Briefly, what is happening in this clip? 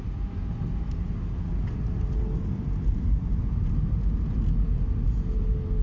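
Airbus A318 touching down, heard from inside the cabin.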